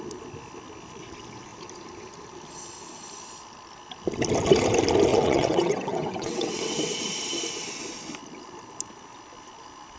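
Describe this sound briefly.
Scuba diver breathing through a regulator underwater.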